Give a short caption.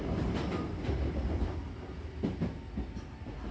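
Hankyu 6000-series electric train heard from inside the car by the doors, running with a steady rumble and a faint whine that slowly falls in pitch.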